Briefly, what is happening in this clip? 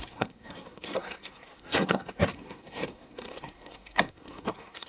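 Scattered light clicks and knocks of a metal combination square and plywood boards being set in place and handled on a wooden workbench while a line is marked across them.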